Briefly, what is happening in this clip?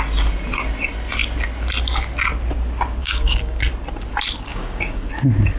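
Close-miked eating of a toasted chicken club sandwich dipped in sauce: bites and steady chewing full of sharp, irregular mouth clicks and crunches.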